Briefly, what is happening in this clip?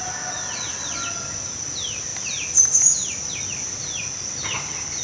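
Background ambience.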